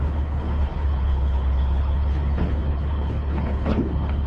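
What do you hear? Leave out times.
Diesel engine of a 1984 Peterbilt cabover tractor running steadily with a strong low hum, heard from behind the cab. A few short knocks come through.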